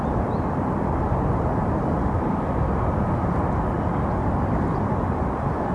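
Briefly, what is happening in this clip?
Steady low outdoor rumble across open water, with no distinct events.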